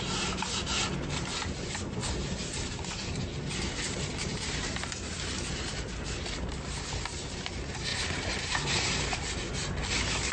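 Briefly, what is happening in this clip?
Origami paper being folded and creased by hand: soft rustling and crinkling, with many small scattered clicks as the sheet is handled.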